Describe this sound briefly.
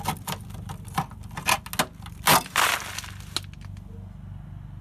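Hammer striking the rusted sheet-steel rocker panel of a van.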